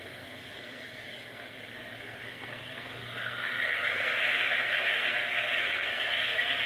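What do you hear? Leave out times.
Sound decoder in an HO-scale Baldwin Centipede diesel model playing its engine start-up through the locomotive's small speaker.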